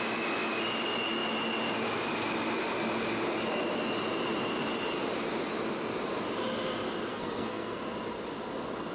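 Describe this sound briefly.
R160 subway train pulling out of the station and accelerating past, with a loud steady rumble of wheels on rail and the hum of its motors.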